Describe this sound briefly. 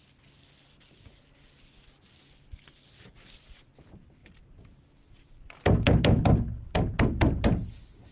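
Hand sanding a fiberglass boat hull.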